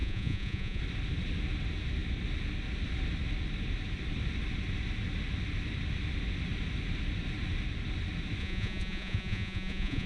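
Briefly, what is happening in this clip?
Steady wind rushing over a motorcycle-mounted camera's microphone at road speed, with the motorcycle's engine running underneath in a constant low rumble.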